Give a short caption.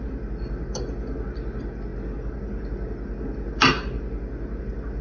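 Forks clinking against plates as cheesecake is cut and eaten.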